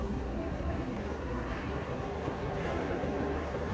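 Steady background din of a busy shopping-mall food court: distant chatter over a constant ventilation hum.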